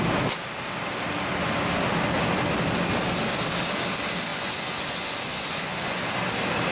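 N700 series Shinkansen train rolling slowly past at close range: a steady rushing hiss that swells in the middle, with a sharp click about half a second in, after which the low rumble drops away.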